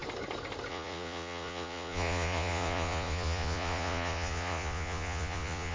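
A David Brown 885 tractor's engine idles steadily. About two seconds in it suddenly becomes louder and deeper.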